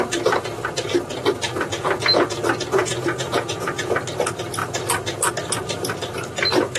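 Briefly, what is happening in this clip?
Domestic electric sewing machine stitching slowly, its needle making a quiet run of light clicks.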